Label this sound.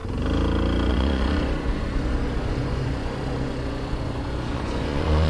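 motorcycle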